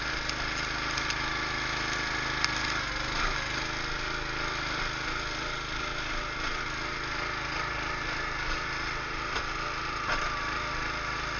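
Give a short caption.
Small engine of a gas-powered hydraulic log splitter running steadily while the ram splits oak, with wood cracking and splintering.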